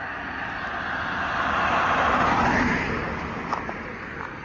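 A car driving past on the road. Its tyre and engine noise swells to a peak about halfway through, then fades away.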